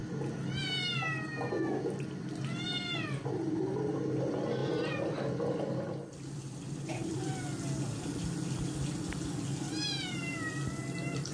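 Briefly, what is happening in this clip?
Scottish Fold kitten meowing loudly over and over, protesting at being bathed, each meow falling in pitch.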